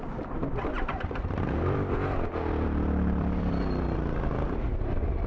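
Motorcycle engine accelerating away: its pitch rises about two seconds in, then holds steady over a dense low rumble.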